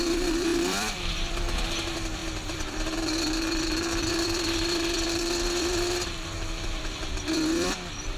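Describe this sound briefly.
Yamaha Banshee ATV's two-stroke twin engine running under load while riding. Its pitch climbs and drops again and again as the throttle is worked.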